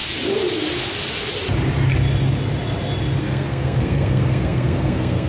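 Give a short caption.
Pressure-washer spray hissing steadily against a car's underside.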